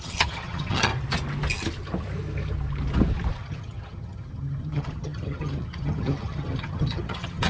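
Low, steady rumble of a fishing boat at sea, with wind on the microphone and a few short, sharp knocks scattered through it.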